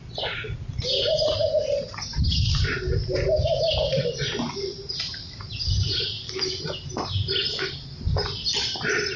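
Small birds chirping faintly: many short, high chirps overlapping throughout, with two longer, lower arching notes about one and a half and three and a half seconds in.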